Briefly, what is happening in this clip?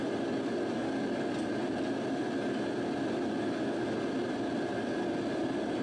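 Steady, loud drone of a shop heater running, with a thin steady high tone over it.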